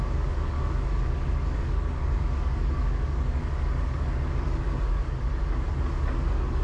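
John Deere combine engine running steadily, heard from inside the cab: a deep, even rumble with a steady whine above it.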